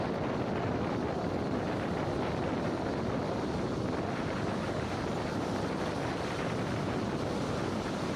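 Steady rushing of wind over the microphone of a camera on a moving car's roof, mixed with tyre hiss from the wet cobblestone road.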